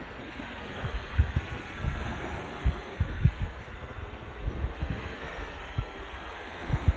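Surf washing in over a sandy beach, with gusts of wind buffeting the microphone.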